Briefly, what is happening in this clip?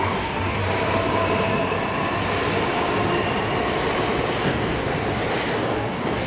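Melbourne High Capacity Metro Train electric multiple units running through a station: the electric traction drive whines with tones that glide in pitch over a steady rumble of wheels on rail.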